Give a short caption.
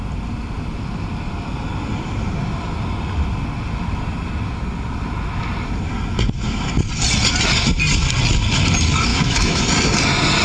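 Motorcycle riding with steady wind rushing over the helmet camera's microphone.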